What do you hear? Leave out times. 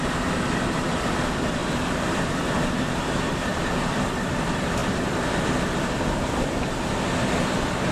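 Inside a moving bus's cab at cruising speed: steady engine drone under a constant hiss of tyres on a rain-wet highway.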